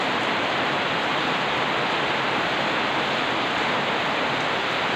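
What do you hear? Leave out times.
Heavy rain pouring steadily, an even hiss with no single drops or thunder standing out.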